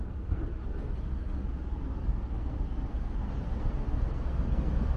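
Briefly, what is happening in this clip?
Street traffic noise.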